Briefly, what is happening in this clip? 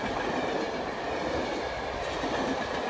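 Freight train of empty wood wagons hauled by a VR Class Dv12 diesel-hydraulic locomotive, approaching and passing.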